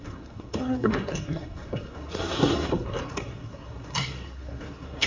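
Spoons clinking against soup plates as people eat, a handful of sharp clinks scattered through.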